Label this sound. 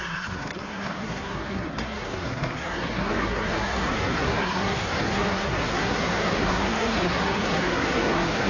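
model airplane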